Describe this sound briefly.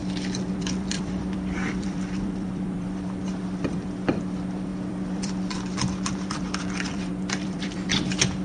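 Kitchen knife cutting a Japanese sea bass fillet away along the backbone on a plastic cutting board.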